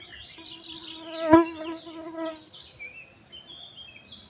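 A flying insect buzzing close past, swelling to its loudest about one and a half seconds in and gone by about two and a half seconds, over faint high bird chirps.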